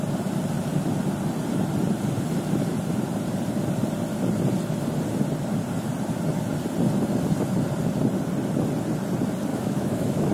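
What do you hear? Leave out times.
Car ferry Nissos Mykonos departing under power: a steady low churning of its engines and propeller wash, with wind buffeting the microphone.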